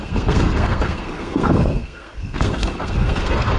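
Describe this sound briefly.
Mondraker Summum 2021 downhill mountain bike ridden fast down a dry dirt trail, its tyres rolling over dirt and stones with steady rattling noise from the bike and wind on the microphone.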